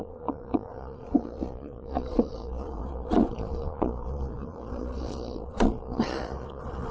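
Honeybees humming steadily around an opened hive, with irregular sharp clicks and knocks of wooden frames being pushed together in a polystyrene hive box; the two loudest knocks come near the middle and about three-quarters of the way through.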